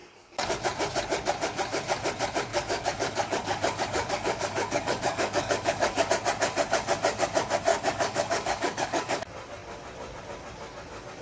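Motor-driven fodder chaff cutter running while mustard greens are fed into it: a loud, rapid, even pulsing of the turning blade wheel. It starts abruptly about half a second in, and near the end gives way to a quieter steady hum.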